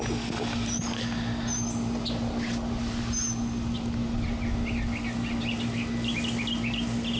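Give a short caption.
Birds chirping over a steady low hum.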